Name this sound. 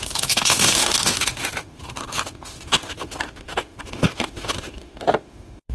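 packaging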